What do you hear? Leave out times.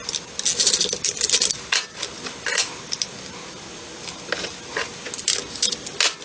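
Scattered metal clicks and clinks of a chainsaw being put back together by hand: the saw chain rattling as the bar and chain are handled and fitted, with parts and tools tapping on the bench.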